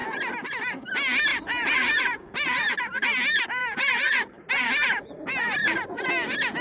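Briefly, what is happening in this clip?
Penguin braying.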